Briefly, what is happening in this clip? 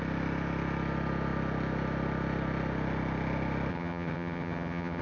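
Maxpeedingrods MXR4500i petrol inverter generator's four-stroke engine running steadily.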